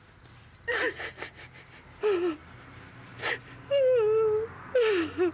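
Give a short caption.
A woman sobbing hard.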